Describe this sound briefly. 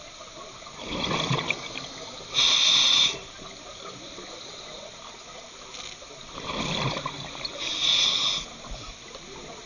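Scuba breathing through a demand regulator underwater.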